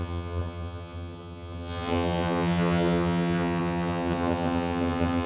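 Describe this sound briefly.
Two swells of rushing, surf-like noise in an experimental soundtrack.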